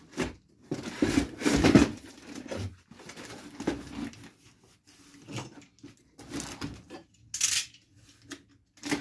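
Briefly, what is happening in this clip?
Parts of a table saw and its packaging being handled during unboxing: irregular metallic clatter, knocks and rustling.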